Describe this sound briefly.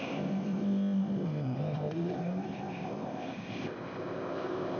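Škoda 120S rally car's four-cylinder engine driven hard, its pitch rising again and again as it accelerates and dropping off between pulls.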